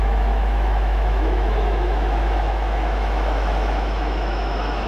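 Shinkansen bullet train running into the station alongside the platform: a steady rushing rumble of its passage. A thin high whine comes in near the end.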